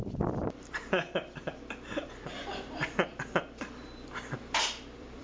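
Footsteps crunching in snow, cut off under half a second in. After that, a quieter stretch with a steady low hum, scattered short clicks and brief mouth-like noises.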